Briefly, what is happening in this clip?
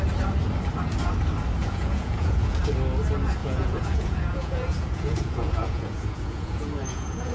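Interior of a moving shuttle bus: the bus runs along the road with a steady low rumble and a few faint clicks and rattles.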